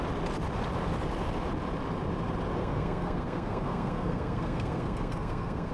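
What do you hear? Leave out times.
Steady road and wind noise of a car driving along at a constant speed, heard from the moving car.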